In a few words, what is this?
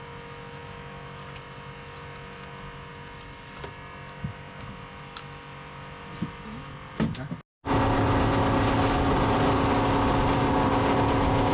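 boat engine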